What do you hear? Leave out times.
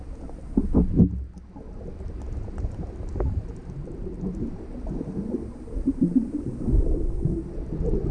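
Muffled underwater noise picked up by a GoPro Hero 5 in its housing: a low, irregular rumble of water moving around the camera.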